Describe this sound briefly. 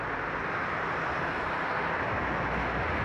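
Gulfstream G550 business jet taxiing.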